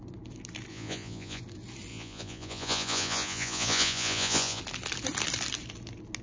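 Strip of clear plastic bags holding round resin diamond-painting drills crinkling as it is handled: scattered crackles at first, then a louder burst of crinkling from about two and a half seconds in to about five and a half seconds in.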